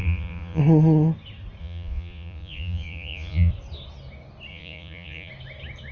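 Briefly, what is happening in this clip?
Several birds chirping and singing, with repeated fast trills.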